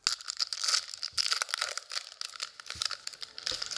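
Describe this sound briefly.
Foil wrapper of a hockey card pack being torn open and crinkled.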